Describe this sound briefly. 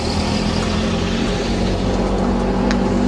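Steady low rumble of a motor vehicle, with an engine hum that swells and fades as it passes.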